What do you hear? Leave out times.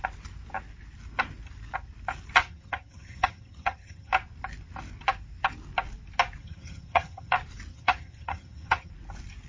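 Water buffalo grazing on water plants.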